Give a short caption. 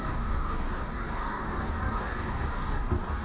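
Racing go-kart engines at full race pace heard from on board a kart in a close pack, the engine note rising and falling through the corners over a heavy low rumble.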